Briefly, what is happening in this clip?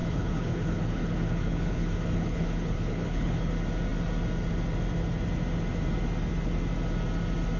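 Helicopter engine and rotor noise heard inside the cabin in flight: a loud, steady low drone with a constant high whine over it.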